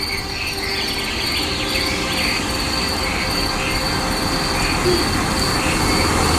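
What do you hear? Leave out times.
Insects trilling steadily in a high-pitched, unbroken drone.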